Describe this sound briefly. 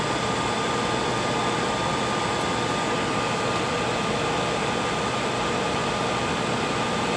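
Steady rushing air from a fan, with a faint constant whine over it.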